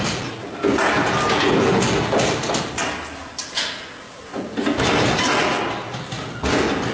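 Metal gates and panels of a folding, trailer-mounted sheep handling unit clanking and banging as they are folded and shut. There are several separate knocks, each ringing briefly before fading.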